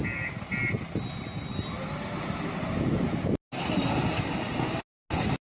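JCB 3DX backhoe loader's diesel engine running, with a reversing alarm beeping twice before it stops about a second in. Near the end the sound drops out in several short silent gaps.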